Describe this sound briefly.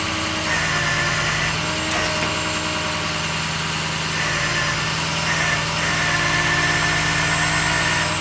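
Tow truck (wrecker) engine running steadily at idle, its speed shifting slightly a few times, with a high whine that comes and goes over it.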